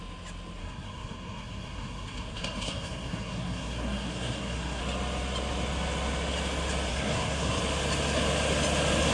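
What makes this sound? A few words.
tractor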